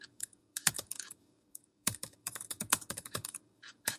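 Typing on a computer keyboard: a few scattered keystrokes, then a quick run of keys about two seconds in as a search phrase is typed.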